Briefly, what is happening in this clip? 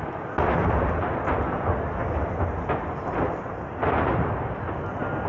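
Aerial firework shells bursting in a string of sharp booms over a continuous low rumble.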